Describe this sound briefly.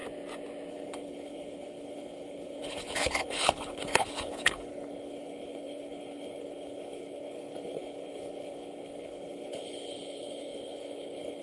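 TIG welder humming steadily while welding a joint on 4130 chromoly steel tube, filling it on an uphill pass.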